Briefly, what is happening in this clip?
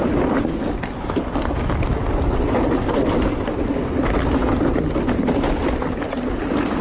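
Giant Reign E+1 electric mountain bike riding down a dry dirt trail: tyres rolling over leaves and loose stones, with frequent short rattles and knocks from the bike, and wind noise on the microphone.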